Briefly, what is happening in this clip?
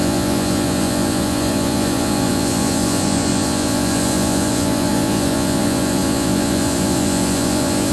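An engine running steadily at a constant speed, with a steady hum and no change in pitch.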